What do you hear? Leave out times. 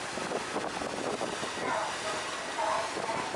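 Steady rushing noise aboard a ferry under way: wind buffeting the microphone over the drone of the ship's engine and its churning wake.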